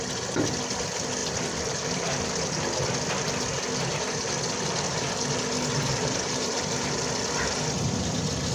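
Mutton curry sizzling steadily in a pot, cooked down until the oil separates at the sides, the sign that the meat is done. A single short knock sounds just under half a second in.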